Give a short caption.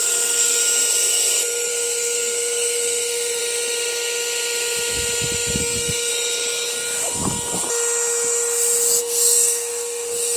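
Small portable electric air pump running at a sleeping mat's valve, pumping air into the mat. It gives a steady high whine with a hiss of rushing air.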